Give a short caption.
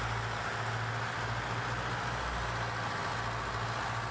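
Fortschritt tractors' diesel engines running as they push snow with front plough blades.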